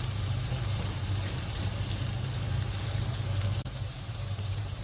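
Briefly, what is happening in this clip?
Sliced onions sizzling as they fry in hot turmeric oil in a small non-stick pan.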